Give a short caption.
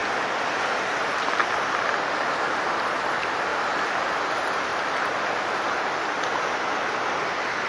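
Steady rushing of a fast-flowing river current along a rocky bank, with a couple of faint clicks.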